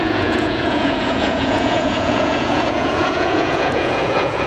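Four CFM56 turbofan engines of a Boeing KC-135R Stratotanker passing overhead in a flyby, a steady jet engine noise.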